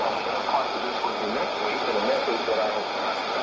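Speech from a shortwave AM broadcast on 9475 kHz, played through a Sony shortwave receiver's loudspeaker. The voice sits under a steady hiss of shortwave noise.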